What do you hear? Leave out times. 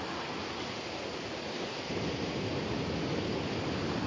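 Waterfall water cascading over rocks with a steady rushing noise.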